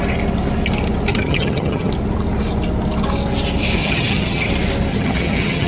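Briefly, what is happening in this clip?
Close-up eating sounds.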